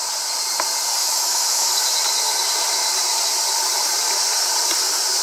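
Steady, high-pitched chorus of insects, with one short click about half a second in.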